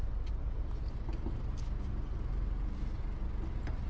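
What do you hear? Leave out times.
A car engine idling steadily, with a few light knocks and rattles from fishing gear being handled in the open trunk.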